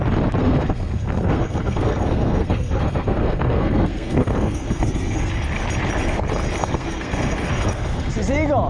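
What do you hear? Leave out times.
Wind buffeting the microphone while a gravel bike on wide 650b tyres rolls over loose dirt and gravel, the tyres crunching and the bike clattering over bumps.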